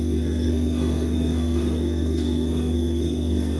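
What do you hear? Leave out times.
Steady low electrical hum with a faint high whine: room tone with no other sound.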